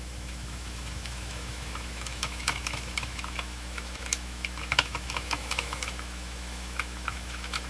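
Hand screwdriver backing small screws out of a plastic guitar pickguard: faint, irregular light clicks and ticks, with a slightly louder click near the end.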